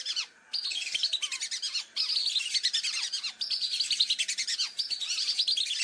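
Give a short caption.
A dense chorus of whistling ducks (belibis): many shrill, short, falling whistled calls overlapping without pause.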